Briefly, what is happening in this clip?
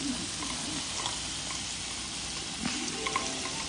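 Sliced pork belly sizzling on a grill pan over a portable gas stove: a steady frying hiss.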